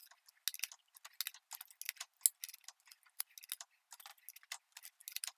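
Socket ratchet clicking in quick, irregular runs as it is swung back and forth, running lug nuts down snug on a tractor wheel.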